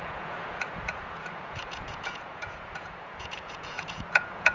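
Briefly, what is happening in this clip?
Kitchen knife slicing shallots on a plate: sharp, irregular knocks of the blade against the plate, some ringing briefly.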